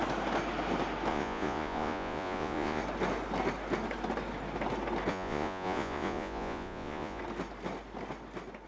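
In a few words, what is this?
train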